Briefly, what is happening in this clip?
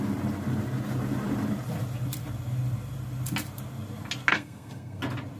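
Steady low hum, with a few sharp clicks and clinks of kitchen utensils being handled.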